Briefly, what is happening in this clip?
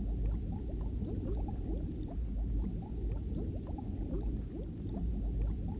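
Continuous bubbling, gurgling water over a low rumble: an underwater ambience of rising bubbles and moving water.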